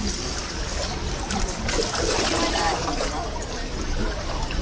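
Water splashing and trickling, with faint voices over a low rumble.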